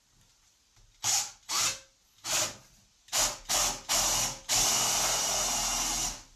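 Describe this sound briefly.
Cordless drill boring a 25 mm hole through the plastic wall of a wheelie bin.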